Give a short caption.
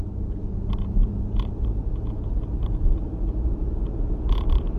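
Car on the move, a steady low rumble of engine and road noise inside the cabin, with scattered knocks and rattles.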